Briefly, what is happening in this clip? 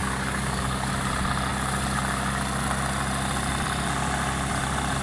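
Single-engine light aircraft's piston engine and propeller running steadily at low, taxiing power.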